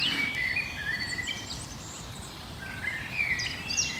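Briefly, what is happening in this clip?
Small songbirds chirping and twittering steadily in the background.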